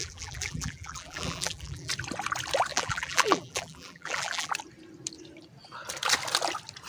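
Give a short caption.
Hands and feet sloshing and splashing through wet mud and shallow muddy water, in irregular bursts with small sharp slaps.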